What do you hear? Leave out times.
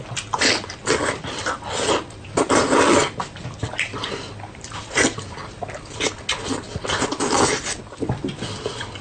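Close-miked eating sounds of a person chewing and biting braised pork belly and chili peppers: irregular wet smacks and crunches, with a few louder bouts.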